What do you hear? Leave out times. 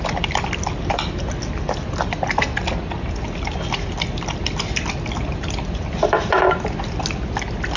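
Golden retriever puppy eating from a bowl of broth and soft food.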